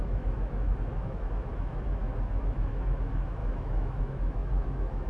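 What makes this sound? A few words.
ambient noise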